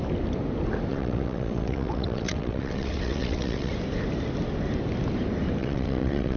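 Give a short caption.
Steady rush of wind and water noise on the microphone.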